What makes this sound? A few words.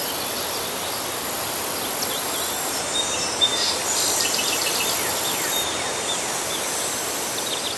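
birds and insects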